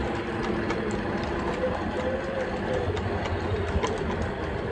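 Model railway freight wagons rolling along the track, faint, with a steady running hum and scattered light clicks from the wheels over the rail joints.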